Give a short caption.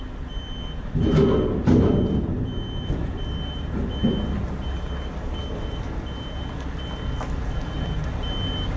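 Truck and drawbar trailer manoeuvring at low speed: diesel engine running, with a few louder bursts of engine noise and sharp air hisses.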